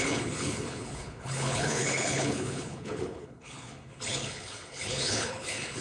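Electric RC drift cars' motors whining as they accelerate, in three rising swells, with their tyres scrubbing and sliding over the carpet track.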